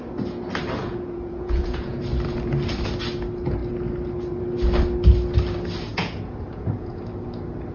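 truMedic Coda massage chair running a massage program: a steady motor hum with scattered light clicks and a few soft thumps. The hum stops about two-thirds of the way through.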